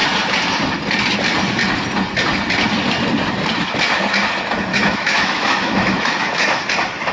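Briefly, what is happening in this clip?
Passenger train coaches rolling past close by, the wheels clicking rapidly and irregularly over the rail, with a steady low hum underneath.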